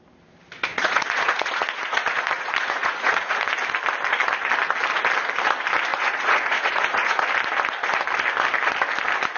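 Audience applauding. It starts suddenly about half a second in, out of near silence, and continues as dense, steady clapping.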